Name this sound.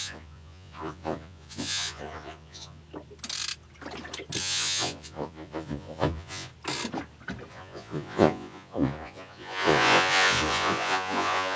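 water splashing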